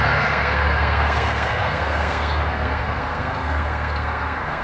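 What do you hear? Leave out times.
Diesel engine of a Kyoto Tango Railway 'Tango no Umi' (KTR 8000 series) railcar running as it moves away, a low drone that fades slowly.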